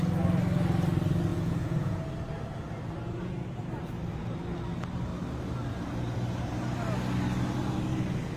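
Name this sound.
traffic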